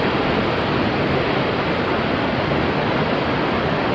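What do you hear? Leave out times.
Loud, steady rush of a river and waterfall in a rocky gorge, even and unbroken.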